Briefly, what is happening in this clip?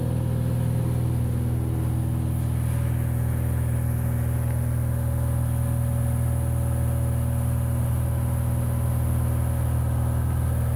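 Steady drone of a Cessna 172's piston engine and propeller, heard inside the cockpit in flight.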